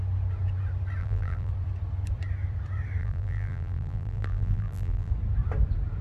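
Crows cawing several times, harsh repeated calls mostly in the first half, with a few sharp clicks from hands working the fuel line fittings on the injection pump, over a steady low rumble.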